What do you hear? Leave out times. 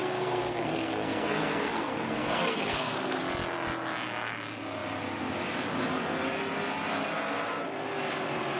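Street stock race car engines running together around the oval, their pitch rising and falling as the cars accelerate through the straights and lift for the turns.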